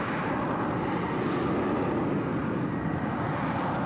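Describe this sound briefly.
Lockheed Martin F-35B Lightning II in STOVL mode, its jet engine and shaft-driven lift fan running in a loud, steady roar with a faint high whine.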